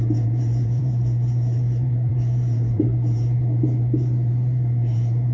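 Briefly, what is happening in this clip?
Marker pen writing on a whiteboard: faint, scattered pen strokes over a steady low hum.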